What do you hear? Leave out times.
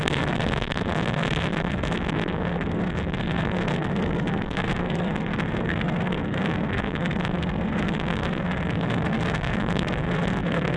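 Class 5 land yacht under sail at speed: a steady loud rush of wheels rolling over hard, flat ground and wind on the microphone, with a low steady hum under it.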